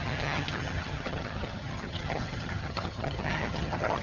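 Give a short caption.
Wind buffeting the microphone of an action camera on a mountain bike riding a dirt trail, a continuous rumble with scattered knocks and rattles from the bike over rough ground.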